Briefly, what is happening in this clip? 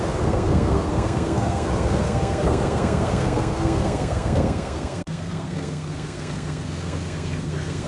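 Yamaha 250 four-stroke V6 outboard running at speed, with rushing wake water and wind on the microphone.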